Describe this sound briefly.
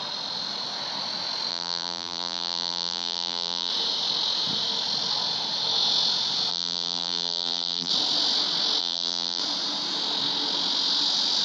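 Steady chorus of insects in the summer reeds, a continuous high chirring that doesn't let up. A few brief low thumps sound over it.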